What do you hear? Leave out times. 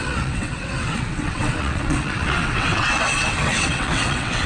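Freight train of open box wagons rolling past: a steady low rumble with the wheels clacking over rail joints.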